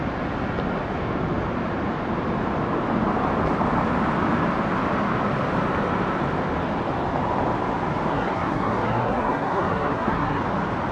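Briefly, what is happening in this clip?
Jet airliner engine noise: a steady, even roar without distinct tones that holds its level throughout.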